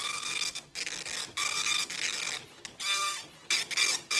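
Dot-matrix printer printing a turnout sheet line by line, in a run of short rasping, buzzing passes of the print head with brief pauses between them as the paper feeds out.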